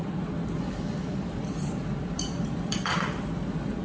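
Kitchen utensils clinking against dishware: a couple of light clicks and then one sharper clink with a short ring about three seconds in, over a steady low hum.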